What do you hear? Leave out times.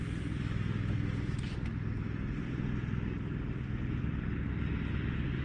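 Steady low hum of a bass boat's electric trolling motor running.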